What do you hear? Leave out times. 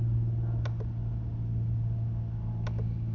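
A steady low hum, with sharp clicks of an RC radio transmitter's toggle switches being flipped to test them.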